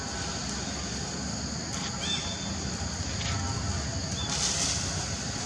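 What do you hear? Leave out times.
Steady high-pitched insect drone from a forest chorus, with a few sharp clicks.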